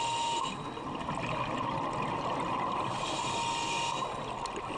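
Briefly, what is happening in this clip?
Scuba regulator breathing underwater.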